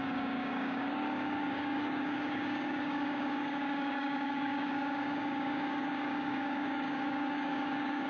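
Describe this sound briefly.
FPV quadcopter's electric motors and propellers whining. The pitch rises and falls with the throttle.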